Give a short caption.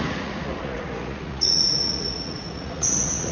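Basketball game noise in a gym.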